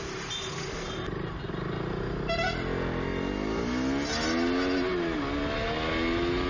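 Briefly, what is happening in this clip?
KTM RC 200's single-cylinder engine revving through the gears under hard acceleration, its pitch climbing and dropping at each shift.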